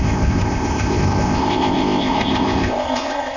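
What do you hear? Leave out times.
ALCo diesel locomotive drawing near with a low engine rumble that slowly grows.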